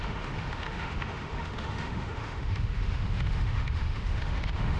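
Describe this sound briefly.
Bicycle tyres rolling over loose gravel, crunching as a dense run of small irregular crackles, over a steady low wind rumble on the microphone.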